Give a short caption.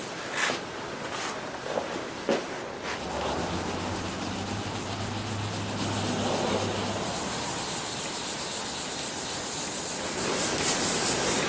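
Cloth rubbing paste wax onto a smooth tabletop by hand: a faint, steady rubbing.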